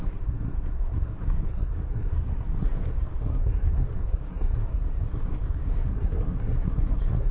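Wind buffeting the microphone beside moving creek water: a loud, steady low rumble with a rushing hiss over it.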